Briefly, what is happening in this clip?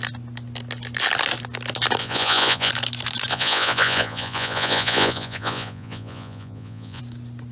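Foil wrapper of a 1994 Fleer Ultra football card pack being torn open by hand, crinkling and ripping in bursts.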